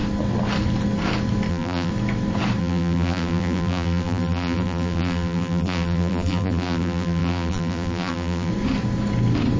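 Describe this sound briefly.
Close-up chewing of a mouthful of crunchy cereal in milk (Post Great Grains Crunchy Pecan: flakes, clusters and pecan pieces).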